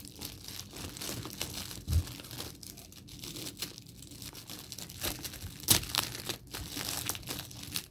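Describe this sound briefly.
Gift wrapping paper being crinkled and torn open by hand.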